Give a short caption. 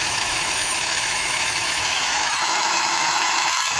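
Electric drill running steadily as it bores into a rusty steel plate, drilling out a large washer.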